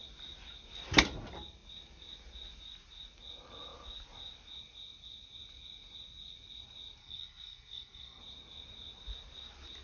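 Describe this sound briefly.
Crickets chirping in a steady, pulsing high trill. Over it come footsteps and scuffing through weeds and debris.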